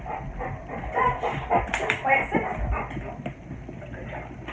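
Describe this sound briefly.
Dogs whining and yipping in several excited spells, with some clicks and thumps between the calls.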